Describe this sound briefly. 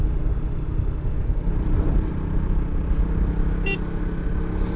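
Single-cylinder KTM sport bike engine running at a steady cruise, its note rising and falling a little through the bends, over a deep rumble of wind on the microphone.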